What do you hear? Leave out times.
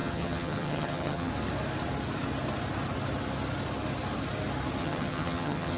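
John Deere 5045E tractor's three-cylinder diesel engine running steadily, driving a John Deere MX8 rotary cutter through tall weeds.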